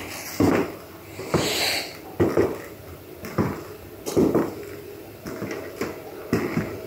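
Slow footsteps, a soft thud about once a second.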